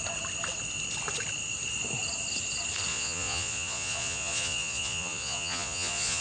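Night insects calling, crickets among them. A faint, steady high-pitched trill runs throughout, with short chirps repeating at an even pace.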